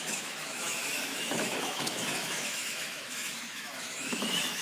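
Electric R/C monster trucks racing over ramps on a hard floor: a motor whine that rises and falls with the throttle over tyre and drivetrain noise, with a couple of thumps as the trucks land off the jumps.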